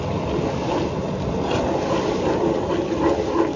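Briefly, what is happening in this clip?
Thick sauce bubbling and sizzling in a hot nonstick pan as it is stirred with a metal ladle.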